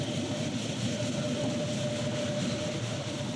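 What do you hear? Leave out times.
Narrow-gauge electric train running along the track, heard from an open window of the moving carriage: a steady rumble of wheels on rails.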